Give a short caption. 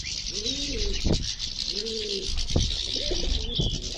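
A flock of European goldfinches and siskins twittering and chattering without a break.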